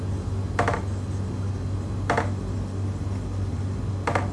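Marker pen writing on a whiteboard: three short scratchy taps of the tip, spaced out, over a steady low hum.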